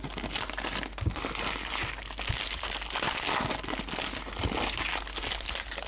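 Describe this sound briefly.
Foil trading-card pack wrappers being torn open and crumpled by hand: irregular bursts of crinkling and ripping foil.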